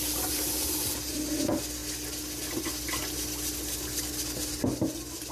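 Rice being washed by hand in a stainless steel pot at a kitchen sink: water swishing, poured off and run from the tap. The metal pot knocks sharply against the sink about a second in and twice more near the end, over a steady hiss and hum.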